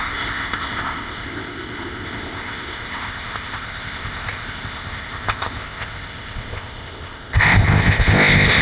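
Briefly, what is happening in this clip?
Tow vehicle driving across dry hardpan with wind rushing over a camera mounted on it.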